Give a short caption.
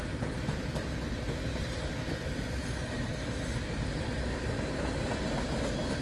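Freight cars of a long mixed freight train, covered hoppers and scrap-loaded gondolas, rolling steadily past at close range, their steel wheels running on the rails. The sound is loud and even throughout.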